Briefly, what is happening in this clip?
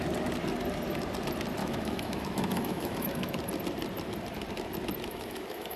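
Large-scale garden-railway model train running past on outdoor track: rapid, even clicking of wheels over rail joints over a steady running rattle.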